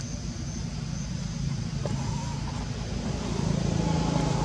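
A motor vehicle's engine running steadily as a low rumble, growing louder about two thirds of the way through.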